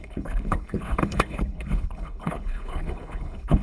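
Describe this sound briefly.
Water splashing and slapping against the hull of a small Minifish-type sailing dinghy under way, with irregular knocks and wind rumble on the deck-mounted microphone.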